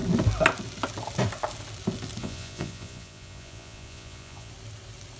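Celery and tomato paste sizzling at full heat in a stainless-steel pot, with a wooden spatula scraping and knocking against the pot over the first three seconds, then the steady sizzle alone. The tomato paste is browning and starting to catch on the bottom of the pot.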